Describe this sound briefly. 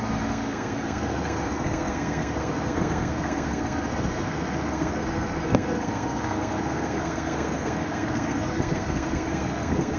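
Motorized canoe's engine running steadily as the boat moves along the river.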